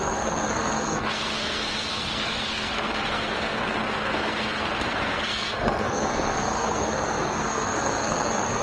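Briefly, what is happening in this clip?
Airflow rushing past a Skyhunter RC plane in flight, recorded from its onboard camera, with a steady high whine from its electric motor and a low hum.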